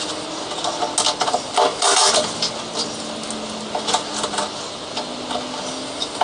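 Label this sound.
drill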